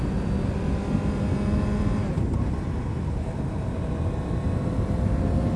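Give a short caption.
Honda CBR929RR Fireblade's inline-four engine through an Erion Racing full exhaust, ridden on the road. It starts at a steady cruise.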